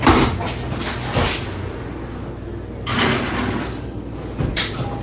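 A sheet pan being put into a kitchen oven and the oven door handled: a loud clunk just after the start, a softer knock about a second later, a short rush of noise about three seconds in, and a sharp click near the end.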